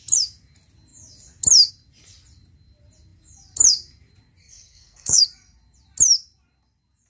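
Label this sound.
white-eye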